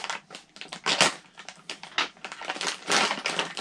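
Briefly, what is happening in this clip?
Plastic parts bags crinkling and rustling as they are handled and pulled out of a cardboard kit box: a dense run of crackles and rustles.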